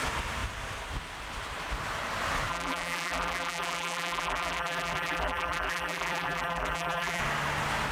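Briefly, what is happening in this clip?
Boeing 737-800's CFM56-7B turbofan engines at takeoff thrust during the takeoff roll and climb-out.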